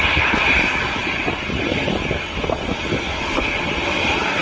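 Jet engines of an Airbus A320-family airliner running as it taxis and turns on the runway: a loud, steady rush with a hissing whine on top and a rumbling low end.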